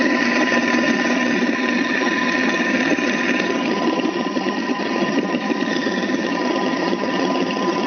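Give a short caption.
Thermomix food processor's motor running at speed 4.5, a steady whine with a churning rush, as its blades whip a half-frozen salep ice-cream mixture to break up the ice crystals.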